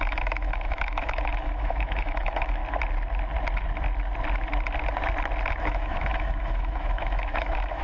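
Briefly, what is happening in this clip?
Mountain bike rolling over a gravel path, heard from a camera riding along: steady tyre noise with dense small rattles and clicks, over a constant low rumble from wind and vibration on the microphone.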